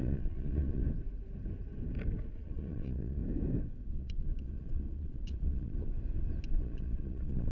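Airflow buffeting the camera microphone of a tandem paraglider in flight: a steady, loud, low rumble of rushing wind.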